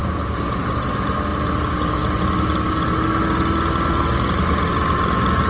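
Distributor test machine's drive motor spinning an HEI distributor, running with a steady whine that rises slowly in pitch and grows a little louder as the speed is brought up toward about 2800 RPM.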